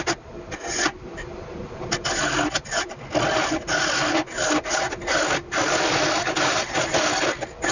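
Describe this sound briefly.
Hollowing tool cutting inside an Ashe juniper vase spinning on a wood lathe: a continuous rasping scrape of wood, broken by many brief gaps as the tool bites and eases off, over a steady low tone.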